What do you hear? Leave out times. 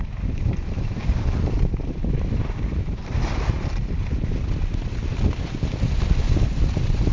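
Wind rushing over the camera microphone during a downhill ski run.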